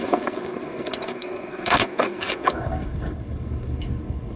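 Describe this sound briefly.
Frying pan sizzling and hissing as nanohana (canola blossoms), bacon and cherry tomatoes are stir-fried with a splash of sake, with chopsticks tapping the pan now and then.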